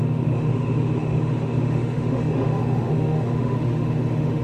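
Steady low hum of room tone, with a thin, constant higher tone above it.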